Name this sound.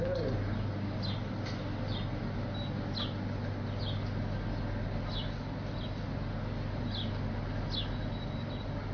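bird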